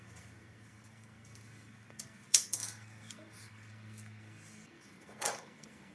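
Metal hand tools being handled: one sharp click a little before the middle, a couple of fainter clicks just after, and a short rustle near the end, over a steady low hum.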